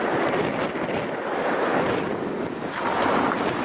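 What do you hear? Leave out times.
Steady rushing wind noise on the microphone, mixed with road noise from a moving vehicle.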